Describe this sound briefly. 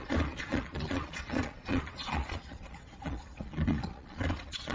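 Mouthfuls of hard shaved ice being bitten and chewed.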